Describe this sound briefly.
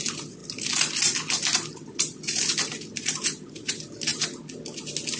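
Dry, papery onion skin being peeled off by hand: faint, irregular crackling and tearing in short rustles.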